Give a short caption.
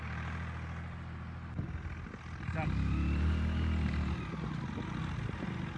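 Swaraj 744 tractor's three-cylinder diesel engine running steadily under load as it pulls a tillage implement through the field.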